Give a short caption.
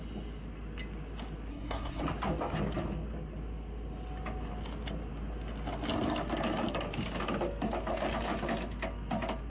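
Excavator-mounted hydraulic demolition jaws crushing and tearing apart an electric motor for scrap recycling.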